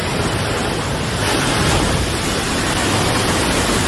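Muddy floodwater rushing past in a torrent, a steady noisy rush that is strongest in the deep low end.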